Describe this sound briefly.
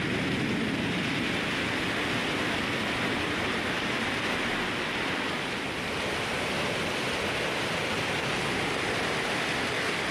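Heavy rain in a thunderstorm, a steady loud hiss.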